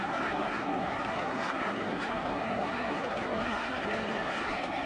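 Aermacchi MB-339 jet of the Frecce Tricolori flying past, its Rolls-Royce Viper turbojet running loud and steady.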